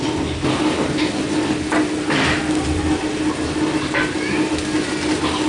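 Marinated paneer tikka on a skewer roasting over a high gas-stove flame, giving a few sharp crackles and pops, the loudest about two seconds in, over a steady low hum.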